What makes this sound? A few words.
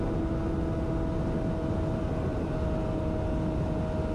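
motorcycle engine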